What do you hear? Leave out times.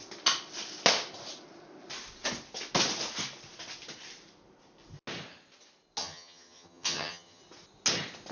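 Bicycle tires being stabbed with a blade and popped.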